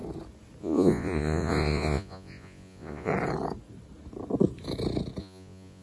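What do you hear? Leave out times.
Old domestic cat purring contentedly while being stroked under the chin.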